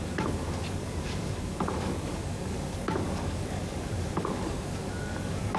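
Tennis ball struck back and forth in a rally: five sharp racquet pocks, one about every second and a half, over a faint steady low hum.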